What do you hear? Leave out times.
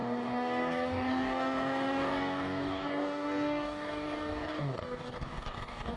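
Car engine pulling hard, its pitch climbing slowly through long stretches of rising revs.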